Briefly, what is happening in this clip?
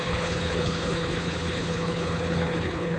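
Kubota M6040SU tractor's diesel engine running steadily under load while pulling a disc plow through dry field stubble.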